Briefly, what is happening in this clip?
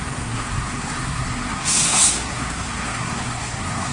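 Self-loading concrete mixer truck's diesel engine running as the truck moves, its pitch rising and falling a few times.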